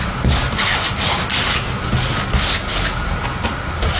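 A flat paintbrush stroking dark paint onto a hardcover book's textured cover: a faint, irregular run of short, scratchy brush strokes.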